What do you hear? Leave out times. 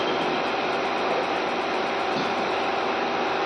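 Steady drone of a running metal-melting furnace and its equipment.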